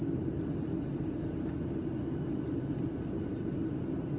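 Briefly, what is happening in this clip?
Steady cabin noise of a Boeing 737-800 in flight, heard from a window seat over the left wing: a constant low rush of airflow and the drone of its CFM56-7B engines, with faint steady whining tones above it.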